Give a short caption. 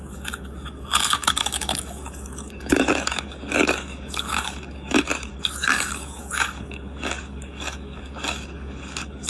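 Close-miked chewing of charcoal.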